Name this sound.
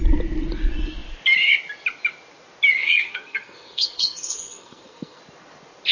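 river water, birds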